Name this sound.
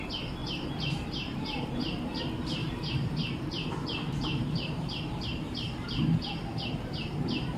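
animal call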